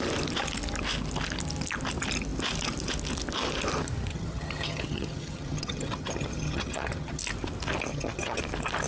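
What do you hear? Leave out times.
Close-miked chewing of a mouthful of gyudon, beef and rice: many small irregular mouth clicks and crunchy bites, with brief lulls between mouthfuls.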